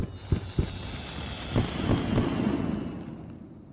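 Fireworks going off: three sharp bangs in the first second, then three louder ones about a second later, over a crackling hiss that slowly fades.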